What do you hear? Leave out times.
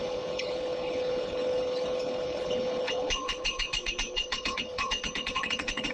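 Chipping hammer rapidly tapping slag off a fresh stick-weld bead on thin galvanized steel square tube, each strike ringing metallically.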